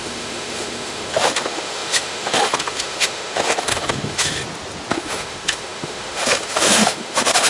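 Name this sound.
wheelbarrow dumping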